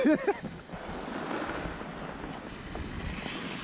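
Skis sliding over groomed snow with a steady hiss, mixed with wind rushing over the camera microphone.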